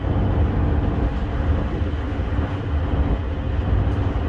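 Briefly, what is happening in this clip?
Mercedes-Benz Citaro's OM906hLA six-cylinder diesel engine running steadily as the bus travels at road speed, heard from inside the passenger saloon as a constant low drone mixed with tyre and road noise.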